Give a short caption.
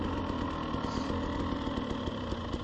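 Dirt bike engine running at low trail speed close to the microphone.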